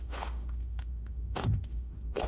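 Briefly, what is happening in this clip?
Purple jelly-icy hybrid slime being squished, pressed flat and stretched by hand, giving irregular sharp crackles and bubble pops.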